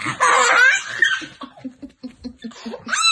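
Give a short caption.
A toddler laughing in loud, high-pitched bursts.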